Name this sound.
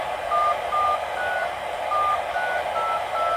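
DTMF tones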